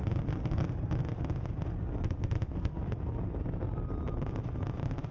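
Aerial fireworks going off: a rapid crackle of many small bursts over a heavy low rumble, densest about two to three seconds in.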